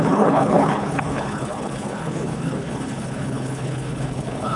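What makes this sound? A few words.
helicopter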